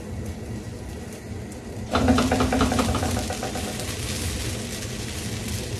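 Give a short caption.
Marinated tandoori chicken drumsticks sizzling in a pan, a steady frying hiss.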